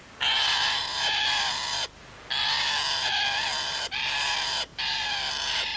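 Macaws calling: four long, harsh squawks, one after another, with brief breaks between them.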